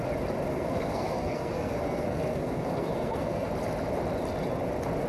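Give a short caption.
Steady rush of a fast-flowing river, even and unbroken.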